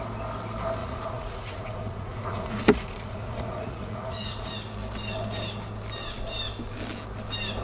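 A sharp click about three seconds in, as a metal hive tool knocks against the wooden frames of a nuc box, over a steady hum of honeybees. From about four seconds a songbird calls over and over in quick, high chirping phrases.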